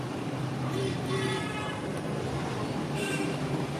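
Street traffic of auto-rickshaws, motorcycles and small vans below, engines running as a steady low hum, with short vehicle-horn toots about a second in and again near three seconds.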